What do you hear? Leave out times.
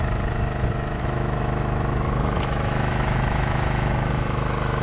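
An engine on a small fishing boat running steadily, a constant low drone that does not change in speed.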